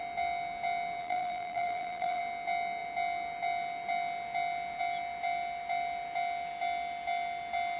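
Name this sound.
level crossing bell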